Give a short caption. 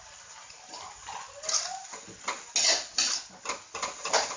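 Metal spatula scraping and knocking against a metal wok as vegetables are stir-fried, over steady sizzling.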